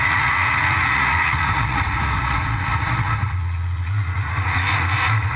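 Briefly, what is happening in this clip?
Abarth 500 Assetto Corse race car heard from inside the cabin, its turbocharged 1.4-litre four-cylinder engine running hard under racing load, mixed with road and wind noise.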